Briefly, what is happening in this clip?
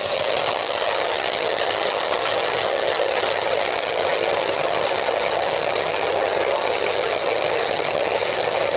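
Static hiss from the speaker of a Radio Shack PRO-70 handheld scanner tuned to a distant NOAA Weather Radio station, the weak signal buried in noise.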